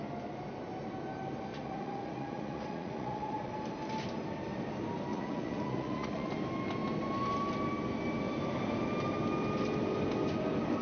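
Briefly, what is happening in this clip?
Airbus A330 jet engines spooling up to takeoff power, heard from inside the cabin.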